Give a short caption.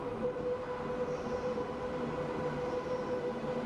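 Passenger train hauled by an SS8 electric locomotive running through the station.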